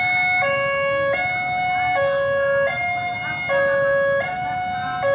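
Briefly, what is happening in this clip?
Railway level-crossing warning alarm sounding its two alternating tones over and over, steadily. It is the signal that a train is approaching the crossing.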